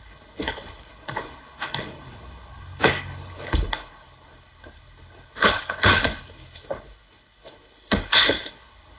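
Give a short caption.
Plastic bottom cover of a Dell Latitude 5480 laptop being pried off with a plastic spudger.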